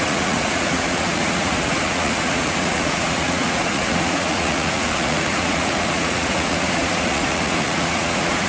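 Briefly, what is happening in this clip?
Large tiered waterfall pouring over rock ledges into a pool: a loud, steady, even rush of falling water with no let-up.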